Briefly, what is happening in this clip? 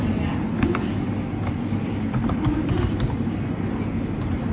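Computer keyboard being typed on in scattered short runs of keystrokes with pauses between, while a password is entered.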